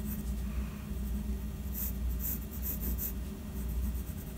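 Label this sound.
pencil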